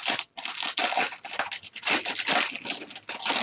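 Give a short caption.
Foil wrapper of a 2015 Bowman Draft Jumbo baseball card pack being torn open and crinkled by hand.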